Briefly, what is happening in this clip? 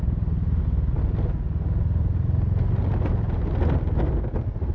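Motorcycle engine running steadily at riding speed, with scattered short knocks and rattles as it rides over a cracked, rough road.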